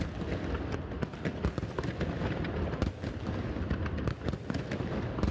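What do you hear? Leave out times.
Large fireworks display going off in a rapid, unbroken barrage of bangs and crackles.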